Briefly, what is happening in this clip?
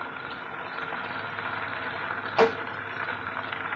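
Pork humba's soy-and-vinegar braising sauce boiling steadily in an open pot while a wooden spatula stirs it, with a few light knocks of the spatula against the pot.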